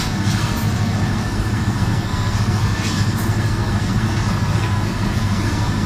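A steady low mechanical hum, with a faint steady high tone above it and a few soft ticks.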